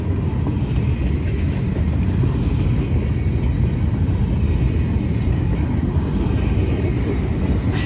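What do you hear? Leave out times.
Intermodal freight train's well cars rolling past close by.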